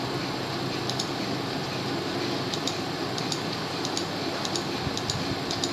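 Computer mouse left button clicking: a dozen or so light, irregular clicks, some in quick pairs, over a steady low hum.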